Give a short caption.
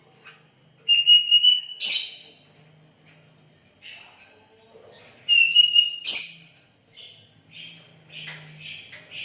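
Sooty-headed bulbul singing.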